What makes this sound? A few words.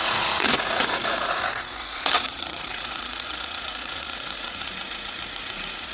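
toy motor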